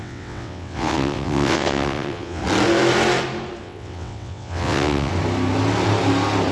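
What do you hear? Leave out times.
Monster truck engine revving in repeated bursts that swell and fall.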